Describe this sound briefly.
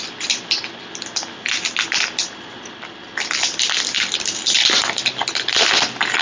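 Baseball card pack wrapper torn open and peeled back by hand.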